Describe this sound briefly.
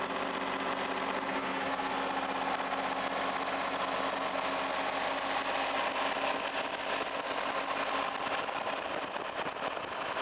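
New Holland TC29D tractor's Shibaura three-cylinder 29 hp diesel engine running steadily at about 1,800 rpm.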